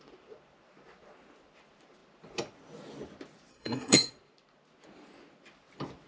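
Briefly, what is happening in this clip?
Scattered metallic clinks and knocks of an F23 water pump and a steel bench vise being handled while an H22 water pump gear is pressed onto the pump shaft.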